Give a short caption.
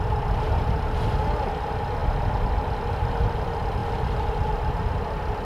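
A boat's engine running steadily with a constant drone, over a low uneven rumble.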